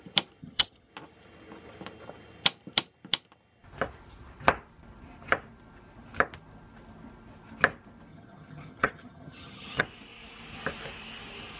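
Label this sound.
knife chopping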